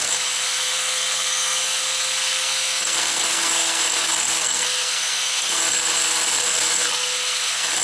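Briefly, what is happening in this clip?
Small handheld electric power tool running with a steady high whine.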